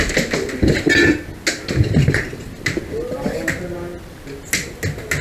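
Scattered airsoft gunfire: irregular sharp snapping shots, a dozen or so, the loudest a little under one and a half seconds in.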